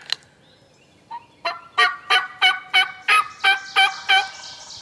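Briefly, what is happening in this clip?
Turkey yelping.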